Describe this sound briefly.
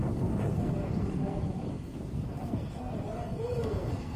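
Steady wind rumbling on the microphone of a moving chairlift.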